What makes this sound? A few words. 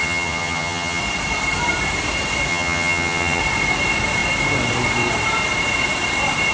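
machinery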